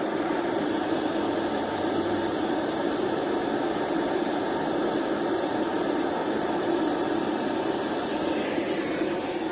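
Handheld propane torch burning with a steady hiss, its flame heating a large crimped battery cable lug for soldering.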